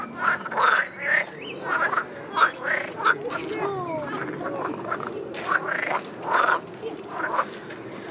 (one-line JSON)
{"title": "Amsterdamer Str., Köln, Deutschland - 90s - Quackende Frösche / quacking frogs", "date": "2018-05-06 14:16:00", "description": "Köln, Flora, Botanischer Garten, Teich, Frösche, Cologne, Botanical Garden, Pond, Frogs", "latitude": "50.96", "longitude": "6.97", "altitude": "45", "timezone": "Europe/Berlin"}